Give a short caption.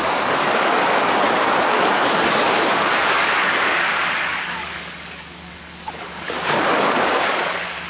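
Small waves breaking and washing up a shingle beach.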